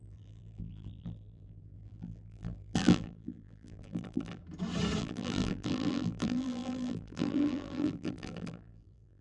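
A Makita 18V cordless driver running inside a small steel wall safe, driving a mounting screw through the safe's side. A sharp knock a little over two and a half seconds in. The motor then runs for about five seconds with a few short let-offs and stops about eight and a half seconds in.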